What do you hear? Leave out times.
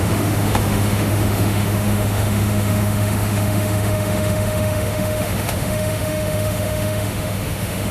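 Heavy diesel engines running steadily: a Komatsu hydraulic excavator working under load as its bucket pushes a loaded truck through mud.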